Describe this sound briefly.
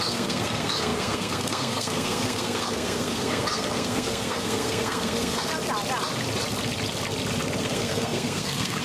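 Stinky tofu deep-frying in a pot of hot oil, sizzling steadily.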